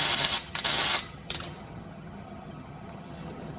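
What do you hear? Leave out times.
Welder striking short tack welds on thin sheet-steel floorpan: three brief bursts of arc noise.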